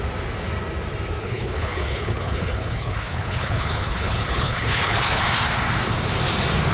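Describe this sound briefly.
Boeing 737-800 airliner's CFM56 turbofan engines as it lands and rolls out on the runway.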